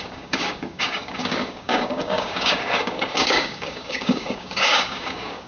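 A small cardboard box being opened and handled: scattered taps, scrapes and rustles of cardboard, with the loudest knock about three and a half seconds in.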